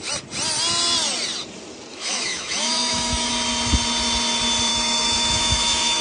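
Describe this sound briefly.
Cordless drill boring a long bit into a log fence rail.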